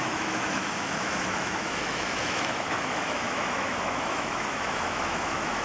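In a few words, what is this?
floodwater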